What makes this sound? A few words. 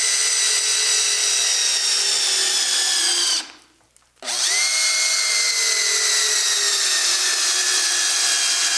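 cordless drill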